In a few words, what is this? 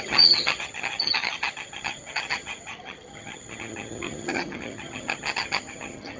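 nestling bird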